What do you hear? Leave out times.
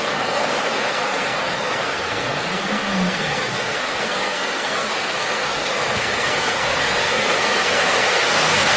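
Cars driving through deep water on a flooded street, their tyres throwing up spray in a steady rushing wash.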